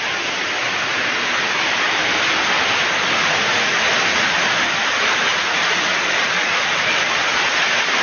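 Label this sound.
waterfall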